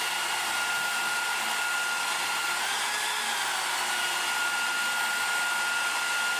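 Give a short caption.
Electric drill running steadily under load, spinning an end-mill type cutter that cuts down a valve guide boss on a small-block Chevy cylinder head, the bulk-removal step of machining the guides for high-lift cam clearance.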